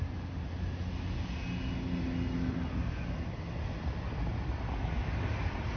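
Diesel engine of a tractor unit towing a semi-trailer, passing at low speed with a steady low rumble; a short steady hum rises over it about two seconds in.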